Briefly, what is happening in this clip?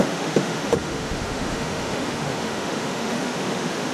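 Steady rush of fast-flowing river rapids, an even hiss of water.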